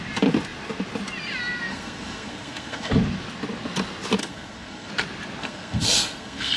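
Aluminium beer cans being set one by one into a small fridge: a series of knocks and clinks of can against can and shelf, with a short falling squeak about one and a half seconds in.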